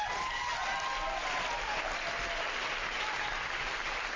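Theatre audience applauding steadily, with a few whooping cheers rising and falling over the clapping in the first second or so.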